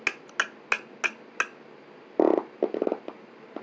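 Finger snaps keeping a beat, about three a second, for the first second and a half, then a brief low vocal sound and a quick rattle of pulses about two and a half seconds in.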